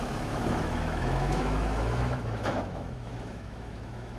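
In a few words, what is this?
truck engine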